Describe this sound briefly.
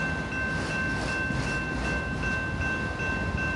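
Freight train of autorack cars rolling steadily past, with a low rumble and wheels clicking over the rail joints. A grade-crossing warning bell rings without pause over it.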